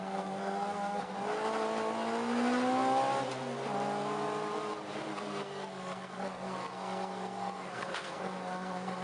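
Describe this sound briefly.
Race car engine heard from inside the cockpit under hard driving.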